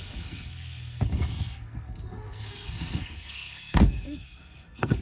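BMX bike rolling on a wooden ramp with a steady low rumble, a knock about a second in and a heavy thud about three and a half seconds in.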